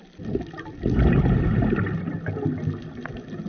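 Scuba diver's exhaled bubbles rushing out of the regulator, heard through the camera's underwater housing. The burst starts a little over half a second in and fades away, with faint scattered clicks throughout.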